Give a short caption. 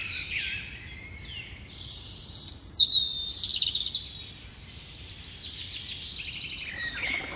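Woodland birdsong.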